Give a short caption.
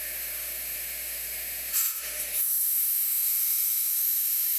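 Six-inch bench grinder running with a steady motor hum while its wheel grinds into a hard plastic blister pack, a hissing scrape.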